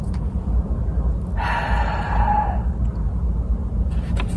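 A person sighs once, a breathy exhale of about a second, over a low steady hum.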